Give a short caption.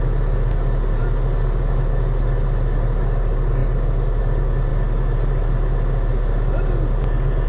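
Heavy earthmoving machine's diesel engine running steadily at a constant speed.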